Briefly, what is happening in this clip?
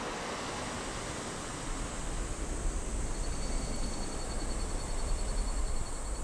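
Small waves breaking and washing up a sandy beach, surging louder and easing off again, over a steady low rumble of wind on the microphone. A faint high-pitched whistle comes and goes.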